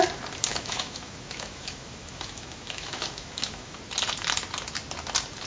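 Crinkly toy packaging being handled and pried open, crackling in short spells at the start and again from about four seconds in, with a quieter stretch in between.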